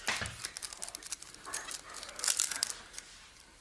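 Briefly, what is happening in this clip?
Thin nail transfer foil crinkling and crackling in short, irregular rustles as fingers press it onto a nail and peel it away.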